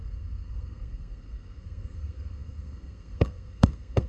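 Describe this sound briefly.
Hand-held kitchen tools knocking during onion preparation with a small slicer.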